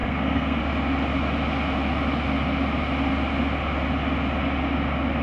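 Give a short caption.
Steady rumble and hiss of the SRT Sprinter diesel railcar's engines running at the platform, holding one level with no change.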